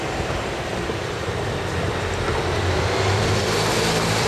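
A vehicle approaching and passing: its noise builds steadily with a low hum, peaking about four seconds in, over wind noise on the microphone.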